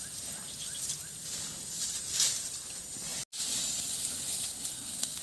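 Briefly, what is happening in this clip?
Cattle grazing in thick undergrowth: scattered crackles of rustling and torn plants over a steady, high-pitched insect drone.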